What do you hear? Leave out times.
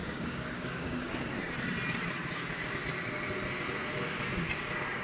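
Steady hum of distant road traffic.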